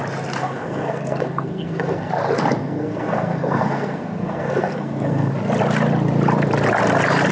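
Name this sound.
water splashing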